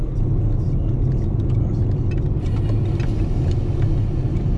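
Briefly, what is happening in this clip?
Car driving, heard from inside the cabin: a steady low rumble of road and engine noise, with scattered faint clicks.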